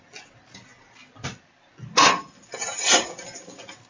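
Trading cards and a wrapped card pack being handled: a sharp tap about two seconds in, then a brief crinkly rustle of the pack's wrapper.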